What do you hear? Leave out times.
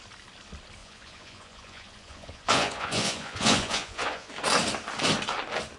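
Shallow creek water trickling.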